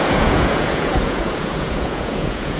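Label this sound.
ocean waves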